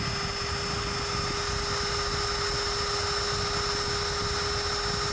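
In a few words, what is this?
tungsten grinder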